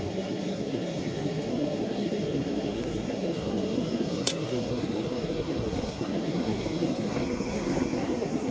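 Ocean surf breaking and washing up a beach in a steady rush, with wind buffeting the microphone. A single sharp click about halfway through.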